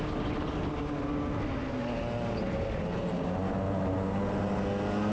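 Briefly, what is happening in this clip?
Club100 racing kart's 100cc two-stroke engine at race pace, heard from on board.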